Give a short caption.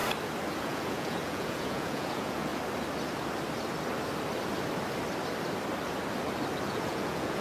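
Heavy surf breaking along a sandy beach: a steady rush of waves and foam.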